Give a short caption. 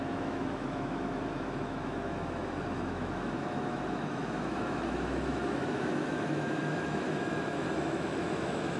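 Diesel train running loudly at close range, a steady engine sound with a low rumble.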